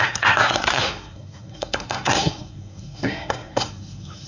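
A deck of tarot cards being shuffled by hand: a dense run of card rustling and flicking for about the first second, then scattered sharp snaps and taps of the cards.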